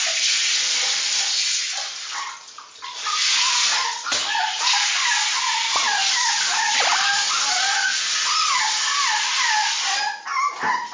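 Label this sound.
shower, puppy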